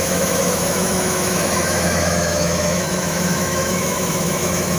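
Kubota DC-105 rice combine harvester running steadily as it cuts ripe rice: a constant low diesel engine hum mixed with the whir of the cutting and threshing machinery, easing off slightly about three seconds in.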